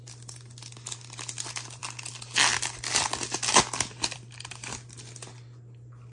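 Foil trading-card pack wrapper crinkling and tearing, a dense run of crackles that is loudest around the middle and stops a second before the end.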